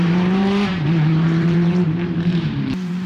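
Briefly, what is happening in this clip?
Subaru Impreza rally car's flat-four engine driven hard, its pitch rising and falling again and again as it accelerates, changes gear and slows for corners.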